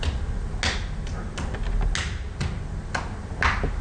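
About seven sharp clicks from working the computer's controls, spaced unevenly, the loudest just before the end.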